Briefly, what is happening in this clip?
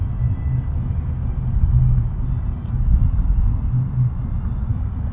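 Wind buffeting the microphone outdoors: an uneven low rumble that swells and dips.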